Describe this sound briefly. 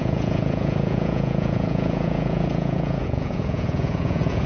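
A Fahr M44 combine harvester running while it cuts and threshes grain.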